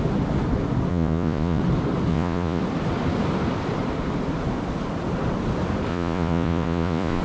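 Steady wash of sea surf, with wind rumbling on the microphone.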